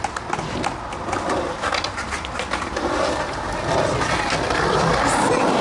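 Skateboard wheels rolling on the concrete of a skate bowl, growing louder as the board comes closer, with sharp clacks of the board striking the ramp near the end.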